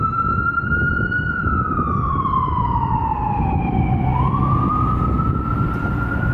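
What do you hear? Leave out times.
Ambulance siren over traffic noise. First come a few short rising chirps.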